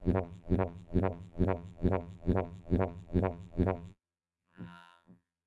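A person gulping a drink from a mug: about nine loud swallows at a steady pace of roughly two a second, stopping about four seconds in. A brief fainter sound follows about a second later.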